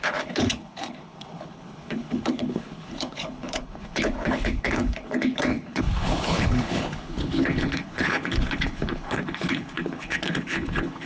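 Irregular small metallic clicks and rattles of a screw, washer and nut being handled and fitted by hand on a solar panel's frame and its metal mounting bracket.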